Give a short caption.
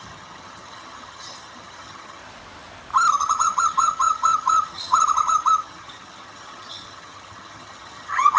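Zebra doves (perkutut) singing.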